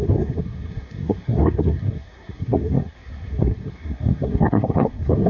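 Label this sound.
wind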